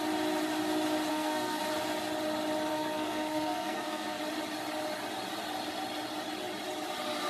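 Motor of a small 1-ton-truck crane running under load as it hoists a steel beam: a steady whirring whine with a hiss. It cuts off suddenly just before the end.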